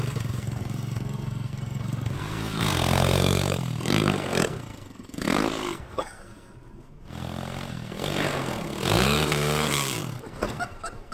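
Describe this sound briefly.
Pit bike engine revving hard and dropping back several times, its pitch rising and falling with each burst of throttle.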